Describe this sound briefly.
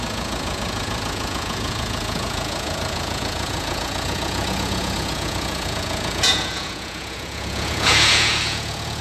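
JCB backhoe loader's diesel engine running under load as the machine moves a slung concrete pipe.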